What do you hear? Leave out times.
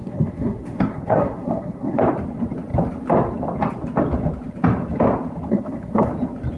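Blomberg washing machine drum turning during a 40 °C main wash, its load of blankets tumbling through sudsy water.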